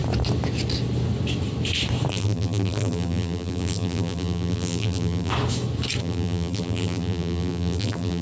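Paper pages of thin staple-bound paperback children's books being turned and handled: a scattering of soft, brief rustles and brushes, over a steady low hum.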